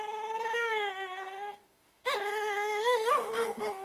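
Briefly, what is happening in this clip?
Brittany spaniel whining in excited greeting, a shoe held in her mouth.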